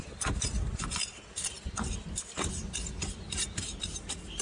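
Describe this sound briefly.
A hand trowel digging and turning over soil.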